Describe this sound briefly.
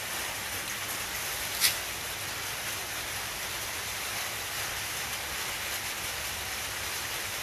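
A steady hiss of background noise.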